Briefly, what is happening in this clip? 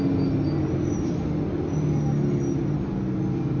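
Cummins ISBe six-cylinder diesel of a rear-engined Materfer BU1115LE city bus pulling under way, heard from inside the passenger cabin; the engine note climbs and drops back a couple of times as the Allison six-speed automatic gearbox changes up.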